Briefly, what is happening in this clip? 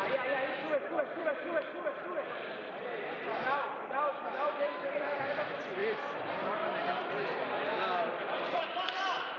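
Several voices talking and calling out over each other, with no single clear speaker standing out.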